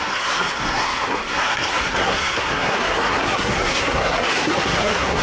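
People wading through shallow pond water, a steady, dense splashing of legs pushing through it. Near the end it cuts off abruptly, leaving wind rumbling on the microphone.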